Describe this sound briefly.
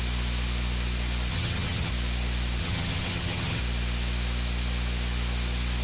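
Steady low electrical mains hum with its overtones, under a layer of hiss; no voice is heard.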